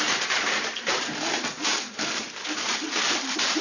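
Plastic candy bags crinkling and rustling as they are torn open and shaken out, the wrapped candies scattering, with brief low voice sounds mixed in.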